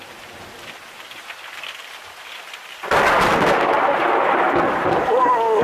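Steady rain, then a sudden loud thunderclap about three seconds in, after which the storm noise of rain and rumbling stays loud. A wavering tone comes in near the end.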